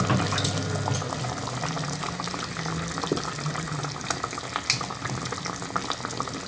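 Chicken broth simmering in a pot on a gas stove: a steady, quiet bubbling with many small pops as carrot pieces are added to it.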